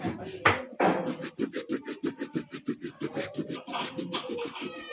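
Orange colouring stick scratching on paper in quick back-and-forth strokes, several a second, as an area is filled in with colour; one stroke under a second in is louder than the rest.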